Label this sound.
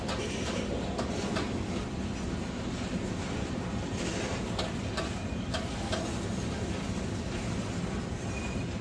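freight train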